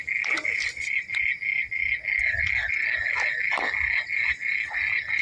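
A night chorus of chirping creatures: one high pitch pulsing steadily several times a second. A few faint clicks sound over it, with a sharper knock about three and a half seconds in.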